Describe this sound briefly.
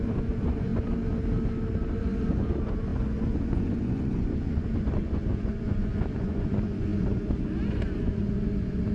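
Sport motorcycle engine running steadily at cruising speed, with heavy rushing noise on the bike-mounted microphone. Over it a police siren wails, its pitch sliding slowly down and sweeping quickly back up, again and again.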